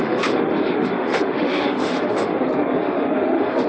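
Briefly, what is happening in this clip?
Steady cabin noise of an airliner in flight at altitude: a constant rush of engine and airflow noise, with a few sharp clicks.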